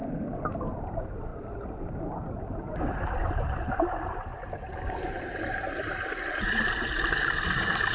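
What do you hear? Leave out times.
Water sloshing and gurgling around a snorkeller, a steady muffled wash with no clear single event.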